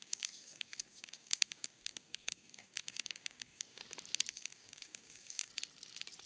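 Small campfire of dry twigs and kindling crackling, with irregular sharp snaps and pops several times a second.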